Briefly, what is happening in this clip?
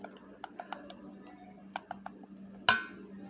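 A metal spoon stirring chocolate sauce in a stainless steel pot, giving scattered light clicks and clinks against the pot.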